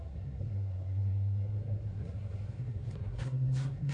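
Tarot cards being handled and shuffled by hand, giving a quick run of crisp paper snaps in the last second or so, over a steady low rumble.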